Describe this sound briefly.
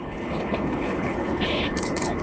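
Heavy jet cargo plane engines rumbling, with a steady high whine.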